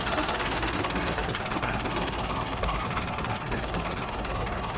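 Tractor engine running steadily, with a fast even pulse.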